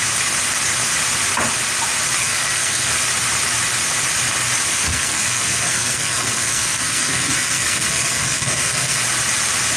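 Onions and saltfish frying in oil in a pan, sizzling steadily, with a faint click about one and a half seconds in and a low knock about five seconds in.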